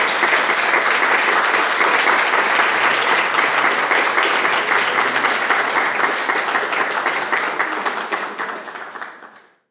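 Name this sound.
audience applause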